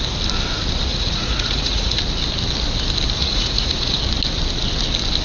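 Steady low hiss with a thin high whine from a trail camera's microphone. A few sharp ticks, the loudest about two-thirds of the way through, come from a European robin pecking at seed in a feeding tray.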